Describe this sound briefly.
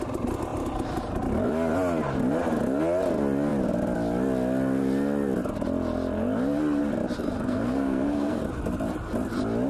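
Two-stroke Husqvarna TE250 dirt bike engine revving up and down in quick, repeated throttle blips while riding rough single track.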